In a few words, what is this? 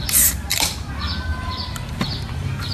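soda can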